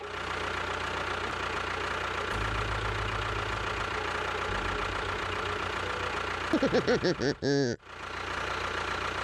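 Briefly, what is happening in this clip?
Small motor of a DIY model tractor running steadily.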